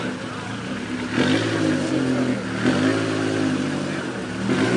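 Car engine revving at a car meet, its pitch climbing and falling several times as the throttle is blipped and held.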